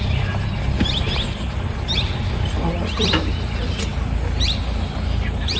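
A bird calling over and over with short, high, falling notes, roughly one a second, over a steady low rumble.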